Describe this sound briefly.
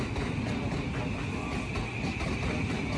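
JR 209 series 2200 (B.B.BASE) electric train running past close by, wheels clacking rhythmically over rail joints.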